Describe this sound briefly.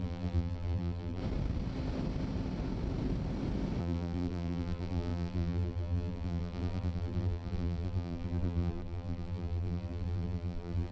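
Motorcycle riding at freeway speed: a steady rush of wind over a helmet-mounted microphone, with the 2008 Yamaha YZF-R6's inline-four engine running at a steady speed underneath.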